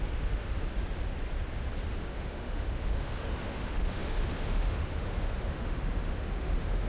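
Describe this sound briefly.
Ocean surf washing onto a sandy beach, with wind: a steady, noisy wash over a deep rumble.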